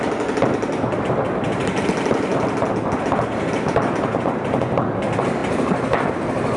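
Paintball markers firing, many sharp pops in quick succession, over people's voices.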